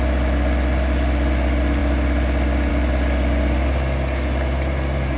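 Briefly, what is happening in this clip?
XCMG XE60GA mini excavator's diesel engine running steadily as it digs and loads earth into a tipper truck.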